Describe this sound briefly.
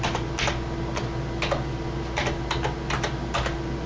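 Typing on a computer keyboard: irregular key clicks in short runs with pauses, over a faint steady hum.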